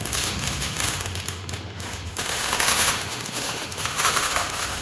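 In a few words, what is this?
snack packet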